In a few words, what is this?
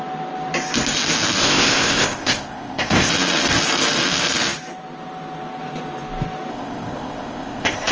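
welding arc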